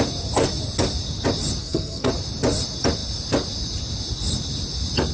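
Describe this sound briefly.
Steady high-pitched chorus of night insects chirring. Over it come sharp cracks.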